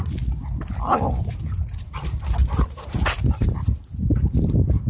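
Two dogs play-wrestling and vocalizing, with short yips and whimpers; the loudest call comes about a second in, followed by several shorter sharp sounds.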